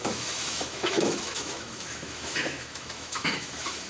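Classroom rustle: scattered small clicks and knocks of people shifting and handling things at their desks, with one louder knock about a second in.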